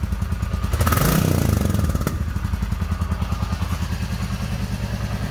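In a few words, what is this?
motorcycle exhaust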